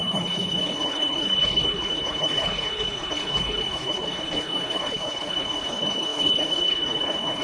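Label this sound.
engine cranking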